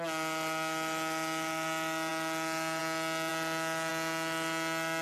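A ferry's horn sounding one long, loud, steady blast of about six seconds. It grows fuller under half a second in and cuts off sharply near the end.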